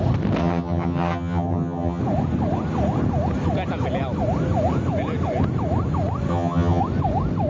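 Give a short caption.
Vehicle siren in a fast yelp.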